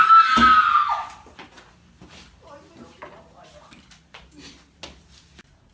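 A person screams once, high-pitched and about a second long, just after the start. Then come only faint knocks and murmuring.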